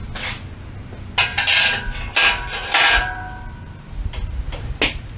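Metal clanks and rattles from a steel engine hoist and its lifting chain as the hanging engine and transmission are pushed. A rattle comes first, then two sharp clanks about half a second apart, each with a short metallic ring, and a lighter knock near the end.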